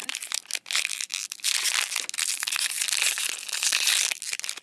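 Crinkly plastic wrapper of a Disney Doorables blind pack being torn open and crumpled by hand: a dense run of sharp crackles that comes in several louder spells.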